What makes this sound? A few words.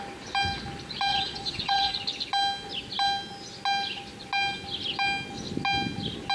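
crossing bell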